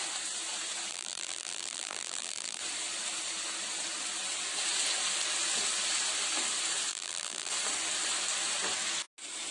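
Chopped tomatoes, mint, coriander and green chilli sizzling in oil in a pan as they are sautéed, a steady hiss that grows a little louder about halfway through. It breaks off briefly just before the end, and a quieter steady noise follows from a steel pot of boiled rice in its water.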